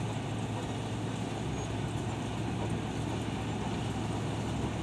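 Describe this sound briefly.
Wirtgen cold milling machine at work milling off asphalt: a loud, steady heavy diesel drone mixed with the noise of the cutting drum and conveyor, unchanging throughout.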